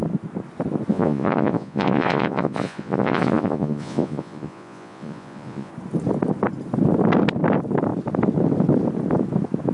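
Wind buffeting a phone's microphone in loud, irregular gusts, easing to a lull about halfway through before picking up again.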